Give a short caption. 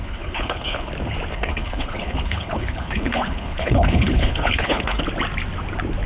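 Water splashing and slurping at a pond surface as koi crowd and gulp at the top while black swans dip their bills in among them.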